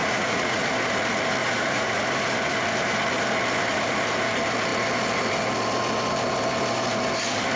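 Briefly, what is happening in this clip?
Metal lathe running at about 225 rpm under power feed while a pinch-type knurler rolls a straight knurl into a spinning aluminum bar: a loud, steady machine whine with a few held tones.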